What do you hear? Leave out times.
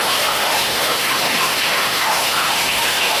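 Steady rush of running, splashing water.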